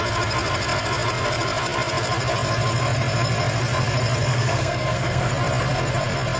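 Milling machine running with a steady hum, its end mill cutting into a steel ball clamped in a vise; it starts a moment in.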